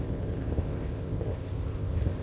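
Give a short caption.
A sailboat's engine runs steadily as the boat motors along, a constant low rumble, with wind buffeting the microphone.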